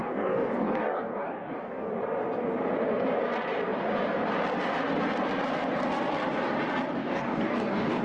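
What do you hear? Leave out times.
A Sukhoi fighter jet's engines running loud as it flies a display overhead.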